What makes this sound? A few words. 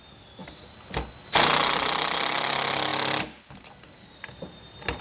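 cordless driver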